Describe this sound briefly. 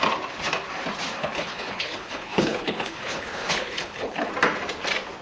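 Wooden solar air heater box being maneuvered into a window opening: irregular knocks and scrapes of wood against the window frame and sill.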